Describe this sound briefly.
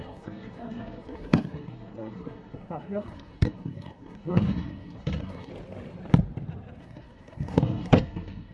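Lacrosse balls being shot and striking the goalie's pads, stick and the surrounding boards and net: about ten sharp cracks and knocks at irregular intervals.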